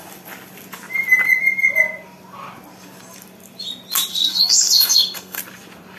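A caged pet songbird whistling and chirping: one held whistled note about a second in, then a quick burst of high chirps around four seconds in.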